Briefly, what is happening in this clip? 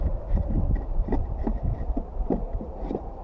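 Loose timber boards knocking and clattering against each other and against the wooden sides of a planter box as they are handled and set into its bottom: a dozen or so irregular wooden knocks over a low rumble.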